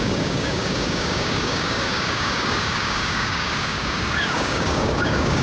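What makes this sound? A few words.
ocean waves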